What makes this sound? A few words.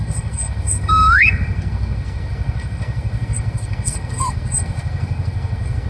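dog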